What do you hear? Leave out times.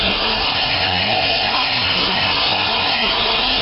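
A small robot car's two Johnson geared DC motors running steadily as it drives forward over stone floor tiles. The sound is a constant, even whirring noise with no breaks.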